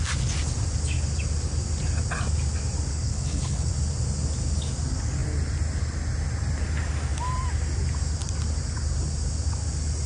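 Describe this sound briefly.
Forest ambience: a steady, high-pitched insect drone, with a low rumble underneath and a few faint clicks and one small chirp.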